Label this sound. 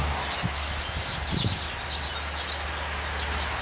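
bird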